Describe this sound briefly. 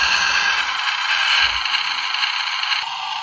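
Truck engine sound played by the small sound module in a 1:87-scale micro RC truck through its tiny speaker: a thin, steady running noise with no bass.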